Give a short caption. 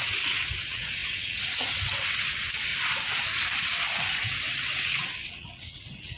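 Chili plant leaves rustling and brushing close against the phone as it is pushed through the foliage, with small scattered clicks.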